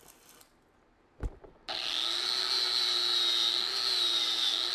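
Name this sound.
angle grinder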